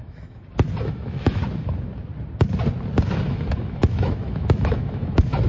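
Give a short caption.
Fireworks display with aerial shells bursting.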